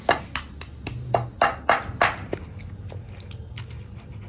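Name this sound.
frying food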